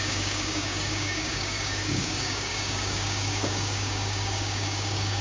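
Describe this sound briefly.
Vacuum forming machine running.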